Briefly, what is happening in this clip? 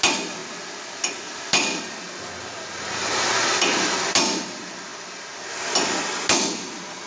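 Hammer blows ringing on steel.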